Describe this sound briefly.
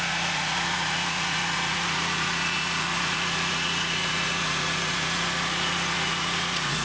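Pressure washer engine and pump running steadily during a pressure test of a newly fitted PA 80/280 unloader with a blue spring.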